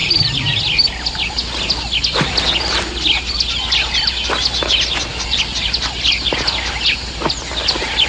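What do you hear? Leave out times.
Savanna ambience: a dense chorus of high bird chirps throughout.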